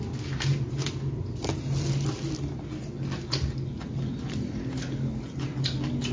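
Close-up eating sounds: biting and chewing a paper-wrapped shawarma, with scattered small clicks and a brief rustle about one and a half seconds in, over a steady low hum.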